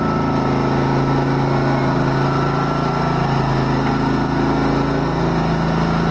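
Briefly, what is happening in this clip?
Engine of a Bunton 36-inch hydrostatic walk-behind mower running steadily.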